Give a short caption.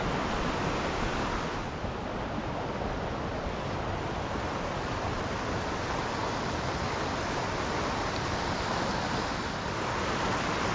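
Fast, rain-swollen creek water rushing steadily.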